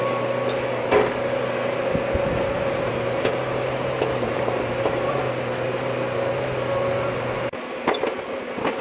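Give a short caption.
Hydraulic excavator's diesel engine running at a steady hum, heard from the cab, with a couple of sharp knocks from the machine at work.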